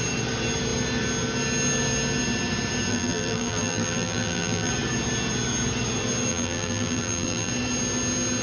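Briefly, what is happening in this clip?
Sharp SV-4328SX CNC vertical machining center's spindle running with no cut.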